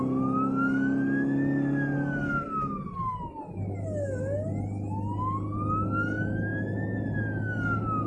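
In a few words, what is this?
siren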